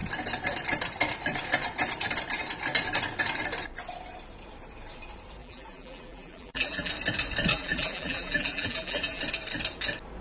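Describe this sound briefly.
Small wire whisk beating tomato paste sauce in a glass measuring jug.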